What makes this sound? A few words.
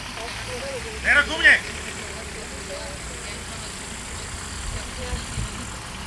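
human voice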